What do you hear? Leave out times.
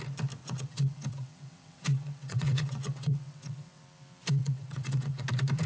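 Computer keyboard being typed on in quick bursts of keystrokes with short pauses between, over a low hum that swells with each burst.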